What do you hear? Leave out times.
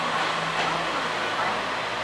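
Two-car JR West KiHa 120 diesel railcar pulling away from a platform: steady engine drone with low tones, growing louder with wheel and rail noise as the cars pass close by. It fades as the train draws away.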